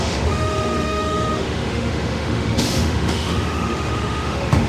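High-frequency webbing embossing machine running under a steady machine hum. Short sharp hisses of air come from its pneumatic press cylinders, and twice a steady high tone lasts about a second. A sharp click comes near the end.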